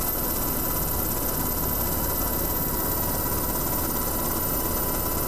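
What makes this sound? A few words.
aircraft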